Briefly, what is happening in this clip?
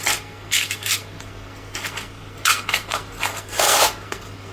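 Small metal tools and parts being picked up and handled on a tabletop: an irregular series of sharp clicks and short clattering rattles.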